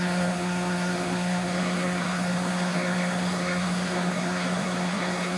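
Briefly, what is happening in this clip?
Mobile crane's engine running steadily under load.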